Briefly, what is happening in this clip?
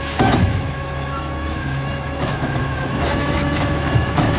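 Peterbilt 320 garbage truck running, with a steady mechanical whine as its Bridgeport side-loader arm lifts a cart.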